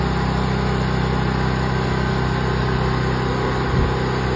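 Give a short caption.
Engine of an all-in-one pressure washer and soft wash machine running at a steady speed while it supplies a spray wand.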